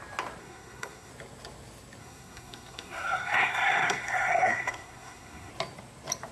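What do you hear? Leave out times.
Light clicks and taps of a screwdriver working on the fittings of a generator engine.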